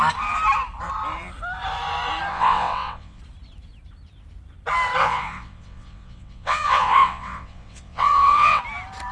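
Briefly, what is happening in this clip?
A flock of domestic geese honking, many calls overlapping in bouts.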